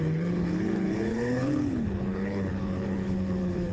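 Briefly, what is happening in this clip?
Ski-Doo snowmobile's two-stroke E-TEC engine running at trail speed, heard from the rider's seat.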